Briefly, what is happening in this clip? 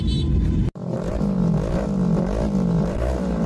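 Sport motorcycles with aftermarket exhausts revved while standing still. The first bike holds a high rev.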